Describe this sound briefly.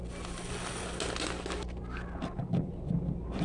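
Dry rice poured from a plastic bag into a glass jar.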